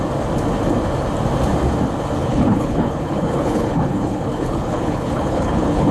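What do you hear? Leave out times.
Steady rumble of a GO Transit commuter train running along the track, heard from inside the coach.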